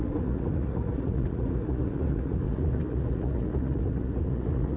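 Car driving at highway speed, heard from inside the cabin: steady road and wind noise, heavy in the low end.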